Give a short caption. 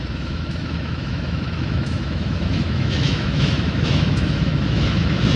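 Diesel-electric locomotive approaching, its engine drone growing steadily louder.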